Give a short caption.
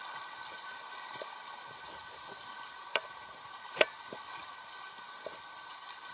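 Steady flowing water of a shallow, rocky mountain stream, with scattered sharp clicks and knocks.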